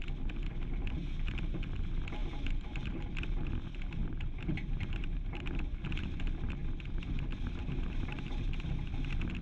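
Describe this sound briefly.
Steady wind buffeting on the microphone of a camera mounted outside a Suzuki Grand Vitara driving a gravel track. Under it is the low rumble of the vehicle and the rattle of its tyres on the stones.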